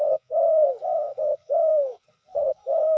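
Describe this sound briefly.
Spotted doves cooing over and over, one coo following another with hardly a pause.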